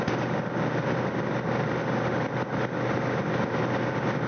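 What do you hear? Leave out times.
Steady mechanical running noise with a constant hum.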